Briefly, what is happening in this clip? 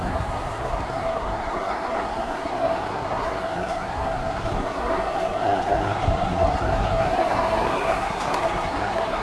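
Street ambience with a steady hum of vehicle engines idling and traffic, and people's voices now and then.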